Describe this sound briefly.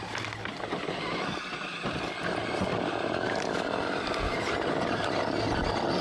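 Radio-controlled Enduro Trail Walker crawler truck climbing over rocks: its small electric motor and gears whir in repeated spurts with short pauses, and its tyres scrape and crunch on rock and gravel.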